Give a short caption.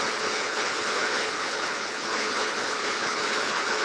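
Vibratory bowl feeder with a machined stainless-steel bowl and a linear vibrator running steadily. Tiny 2 mm by 6 mm pins make a continuous dense rattle as they are shaken along the bowl's spiral track and the feed chute, over a faint steady hum.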